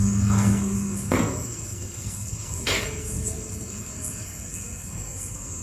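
Crickets chirping steadily in a high, even trill. A low hum fades out about one and a half seconds in, and there are two soft knocks, about a second and a half apart.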